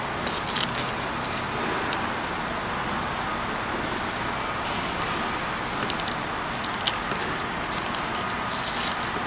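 Hands fastening a plastic zip tie around a cable bundle on a massage chair's metal frame: rustling and scattered small clicks over a steady background hiss. There are a few sharp clicks about half a second in and a quick run of clicks near the end.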